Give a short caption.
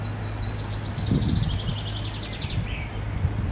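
Small songbirds giving short high chirps.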